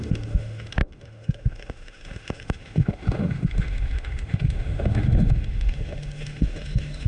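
Underwater sound picked up by the camera over a coral reef: irregular sharp clicks and knocks over a low rush of moving water, with one loud click about a second in.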